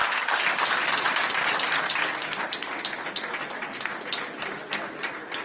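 Audience applauding, dense at first, then thinning out and fading to a few scattered claps over the last few seconds.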